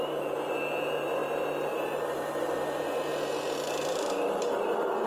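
1/12-scale RC hydraulic excavator running, its hydraulic pump whirring steadily as the boom, arm and bucket move. Near the end a higher tone comes in and it gets a little louder.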